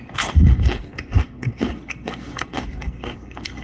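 A person chewing a mouthful of cheese and caramel popcorn, with irregular crunches, the loudest about half a second in.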